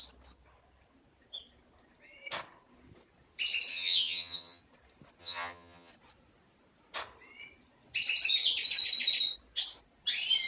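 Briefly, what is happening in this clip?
Blue tit calling: short, thin, high notes, each falling in pitch, in small groups.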